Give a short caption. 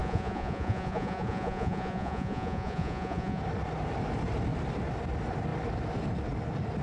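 Athens Metro Line 1 (ISAP) 11th-generation electric train running at speed: a steady rumble of wheels on rail.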